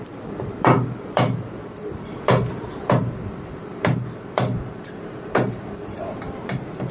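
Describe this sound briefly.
Parang (machete) chopping a fresh tongkat ali root into thin slices on a wooden block.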